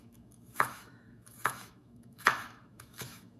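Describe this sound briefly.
Chef's knife slicing a green bell pepper into strips on a wooden cutting board.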